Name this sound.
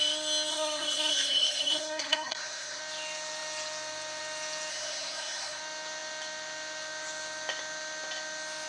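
woodworking machine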